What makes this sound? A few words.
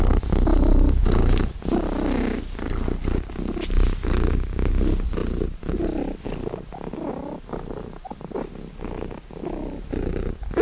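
cat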